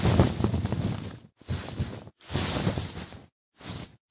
some cloth passes
Half a minute of short to medium cloth passes to use at a low volume on movement of clothing or bedsheets.
clothing, sleeve, cloth, duvet, textile, movement, sheet, fabric, clothes, material